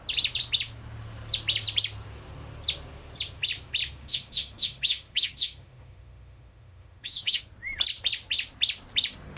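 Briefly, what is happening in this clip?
Bar-winged prinia (ciblek) singing.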